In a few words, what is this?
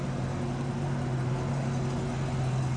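car engine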